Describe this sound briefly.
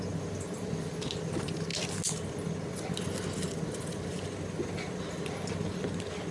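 A few sharp clicks from a spring-loaded desoldering pump (solder sucker) and small parts being handled.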